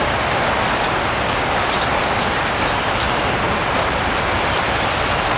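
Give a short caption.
Steady rain falling, an even hiss with an occasional sharper tap of a single drop.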